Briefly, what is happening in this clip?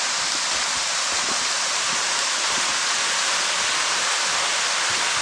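Steady rushing hiss of a small waterfall splashing into its pool.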